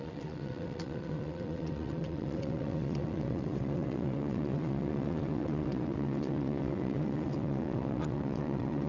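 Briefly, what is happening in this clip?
Jet airliner's engines spooling up to takeoff thrust, heard from inside the cabin.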